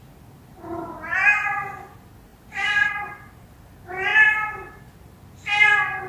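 A cat meowing four times, one call about every second and a half.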